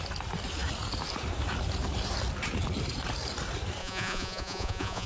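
Ice skate blades scraping and gliding over rough outdoor ice in repeated strokes, with wind rumbling on the microphone.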